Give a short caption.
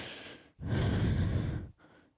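A young man breathing heavily and sighing, about five deep breaths in and out.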